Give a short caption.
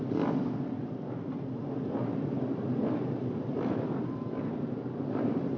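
Several racing motorcycles' engines running as the bikes pass along the circuit straight, a steady, loud mechanical noise.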